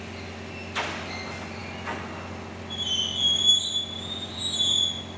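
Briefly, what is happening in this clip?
A long welded rail panel running over steel conveyor rollers, with high-pitched metallic squeals and screeches that come and go over a steady low machinery hum.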